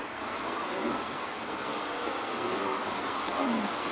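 A steady, even hiss of background noise with a few faint voice-like glides in it. It starts and stops abruptly.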